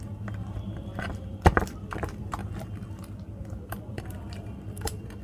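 Glossy slime being kneaded and pressed by hand, giving irregular sticky clicks and pops, the loudest about one and a half seconds in. A steady low hum runs underneath.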